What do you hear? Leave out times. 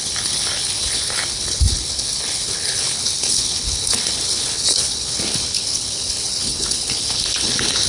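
Food sizzling in a wire grill basket over hot charcoal in a mangal: a steady high hiss with scattered sharp crackles and pops.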